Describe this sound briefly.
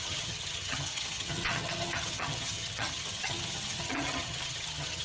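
Steady sizzle of short ribs and buttered rice frying on a flat-top griddle.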